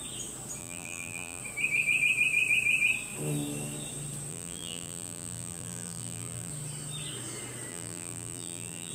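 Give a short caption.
Wild birds calling.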